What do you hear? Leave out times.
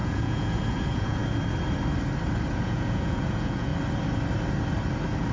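Steady aircraft cabin noise: a constant low engine rumble with faint high whines, heard from inside the aircraft.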